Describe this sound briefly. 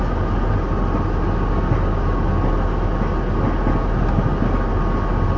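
Scammell S26 heavy haulage tractor's diesel engine heard from inside the cab, running steadily as the truck moves slowly along, with a steady high whine over the deep engine note.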